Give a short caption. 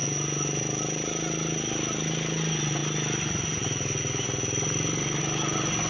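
Small motorcycle engine running while hauling a load of oil palm fruit bunches.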